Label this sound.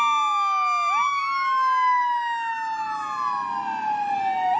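fire truck siren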